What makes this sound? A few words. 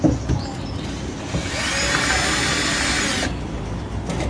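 drill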